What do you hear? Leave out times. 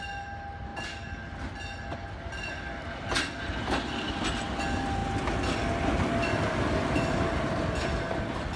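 GE U25B diesel locomotive approaching and passing at low speed, its engine rumble growing steadily louder.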